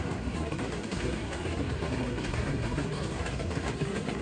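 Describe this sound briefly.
Freight train passing.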